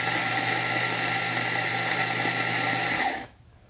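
Ceado E5P electric coffee grinder, a 300-watt motor turning flat stainless steel burrs, grinding espresso coffee into a portafilter: a steady hum and whine that stops a little over three seconds in.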